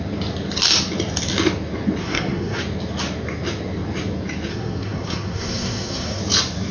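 A person eating close to the microphone: chewing and mouth noises with a few short, sharp crisp bites, the loudest about half a second in and another near the end.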